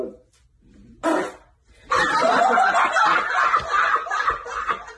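A man laughing hard: after two brief faint sounds, loud laughter breaks out about one and a half seconds in and keeps going in quick repeated bursts.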